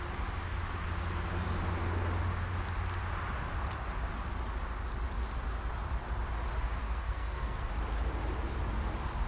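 Riverbank outdoor ambience: a steady low rumble under a soft background hiss, with a short high chirp repeating about once a second.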